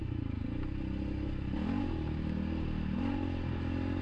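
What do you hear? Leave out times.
Yamaha Raptor 700 ATV's single-cylinder engine, fitted with an HMF aftermarket exhaust, running under load on a trail, its note rising and falling again and again as the throttle is opened and closed.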